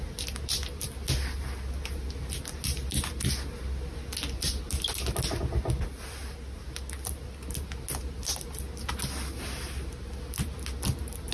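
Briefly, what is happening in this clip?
Fingertips pressing firmly into soft pide dough on a wooden tabletop: quiet, irregular small clicks and taps that come in clusters.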